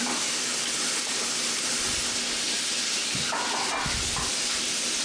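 Steady hiss of a kitchen tap running while dishes are washed, with a few brief clinks about three to three and a half seconds in.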